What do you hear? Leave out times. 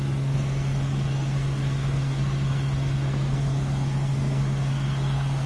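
Helicopter in flight: a steady engine and rotor drone with a strong, unchanging low hum.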